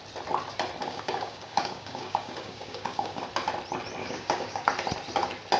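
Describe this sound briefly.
Water boiling in a steel saucepan used as a water bath, with a small steel bowl sitting in it; the bubbling comes with many irregular light ticks and knocks of the bowl against the pan.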